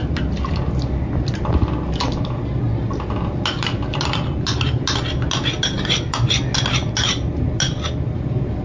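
Metal spoon scraping and clinking against a glass bowl as boiled rice is scooped out into milk. A quick run of light taps comes in the second half.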